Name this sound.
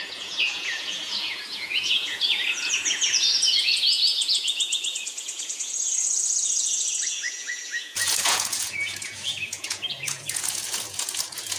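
plastic packaging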